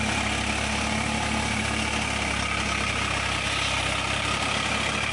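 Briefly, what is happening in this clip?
Swaraj 744 FE tractor's three-cylinder diesel engine running steadily under load while driving a rotavator through wet paddy mud.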